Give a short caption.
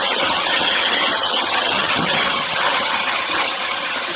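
Caterpillar 416E backhoe loader's diesel engine running steadily while its hydraulics work the backhoe arm and loader to lift the machine's front end, a continuous noisy drone with no break.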